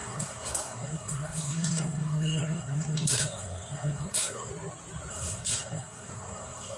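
Light metallic clicks and taps from a hand tool and scooter engine parts being handled and fitted, scattered irregularly, over a low steady hum.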